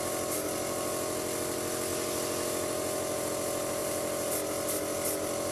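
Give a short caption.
Small airbrush compressor running with a steady motor hum, with irregular faint ticks, as a Badger 200 siphon-feed airbrush sprays paint.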